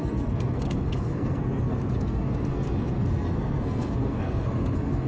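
Airliner cabin noise in flight: a steady low rush of engines and airflow with no changes.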